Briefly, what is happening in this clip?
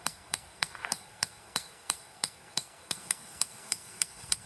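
Tent pegs being hammered into the ground.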